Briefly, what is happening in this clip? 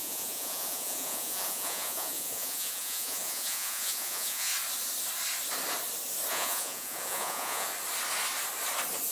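Airbrush spraying paint with a steady hiss of air, broken off briefly a few times as the trigger is let go.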